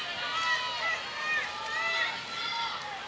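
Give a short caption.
Raised voices shouting encouragement to racing rowing crews.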